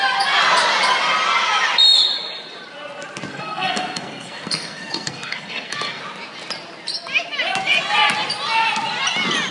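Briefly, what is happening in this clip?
A basketball being dribbled on a hardwood gym floor, with players and spectators talking and shouting, all echoing in a large gym.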